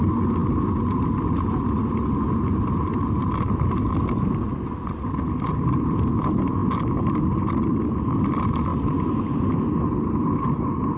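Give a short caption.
Steady rush of wind on the camera microphone mixed with tyre noise from a road bicycle rolling on asphalt.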